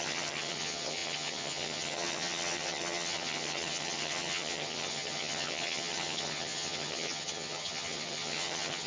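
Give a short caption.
Heavy rain mixed with hail pelting down on a road and a car, a dense, steady hiss and patter.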